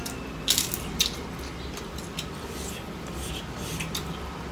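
Close-up eating sounds: a crisp fried cracker being bitten and chewed, with a couple of sharp crunches in the first second or so, then softer scattered wet mouth and finger-in-food sounds.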